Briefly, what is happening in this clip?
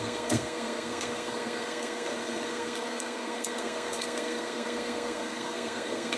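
Plastic Lego pieces clicking and tapping on a tabletop as a model is handled, a few sharp clicks spread through.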